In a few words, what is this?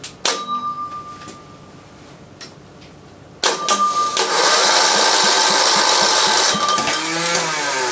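engine starter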